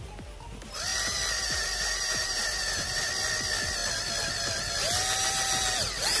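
Electric drill boring a hole in the wood of an antique vanity. It starts suddenly about half a second in and runs steadily, its pitch dipping briefly twice past the middle as the bit loads up.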